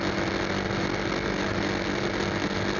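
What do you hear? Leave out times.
Motorcycle engine running steadily while riding, heard with wind on the microphone.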